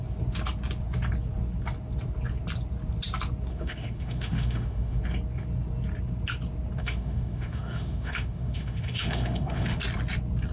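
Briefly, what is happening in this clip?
Close-miked chewing and biting of a homemade cheeseburger: wet mouth sounds with many sharp crunches and crackles, over a faint steady hum.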